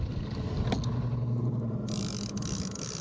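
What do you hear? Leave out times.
Yamaha 175 outboard motor running steadily at slow trolling speed, with water wash around the hull.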